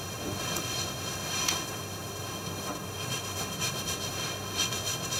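Chef's knife slicing through a stack of phyllo pastry sheets on a baking tray: faint, dry scraping strokes, with one sharp click about one and a half seconds in.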